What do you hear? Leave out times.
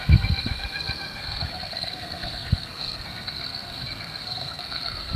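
Crickets chirping steadily in a fast, even pulse throughout.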